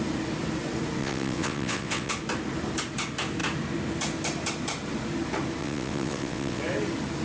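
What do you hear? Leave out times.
Steady drone of a commercial kitchen's ventilation fan.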